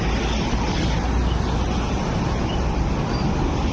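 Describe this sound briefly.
Steady running rumble of a 6th-generation Peak Tram funicular car travelling downhill on its rails, heard from inside the car.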